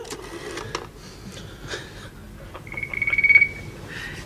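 A telephone ringing in one short, fast-trilling burst of about a second, after a few faint clicks.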